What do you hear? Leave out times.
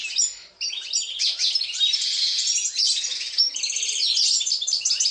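Caged European goldfinches of the Algerian Constantine type singing.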